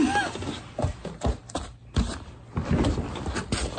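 Irregular thuds and taps on a hardwood floor from children's sock feet moving about and a ball bouncing, with a short squeak near the start.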